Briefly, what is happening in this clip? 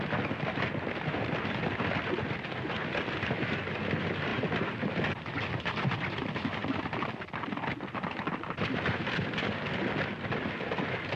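Herd of horses galloping.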